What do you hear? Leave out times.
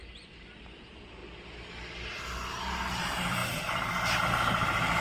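A Force Traveller van ambulance approaching along a wet road.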